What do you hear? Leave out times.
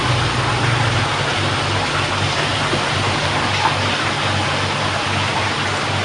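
Steady rushing water noise, like water running or pouring, over a low hum.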